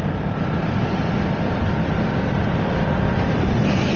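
The 895 cc parallel-twin engine of a BMW F900R running steadily while cruising at about 70 km/h, heard from the rider's seat with a steady rush of wind and road noise.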